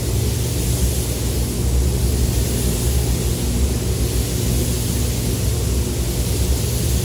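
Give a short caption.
Compressed-air spray gun hissing steadily as it sprays quartz glass coating onto a car's paint, over a steady low hum.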